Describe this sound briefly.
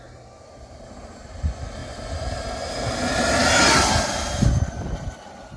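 Sur-Ron X electric dirt bike passing close by on a dirt track.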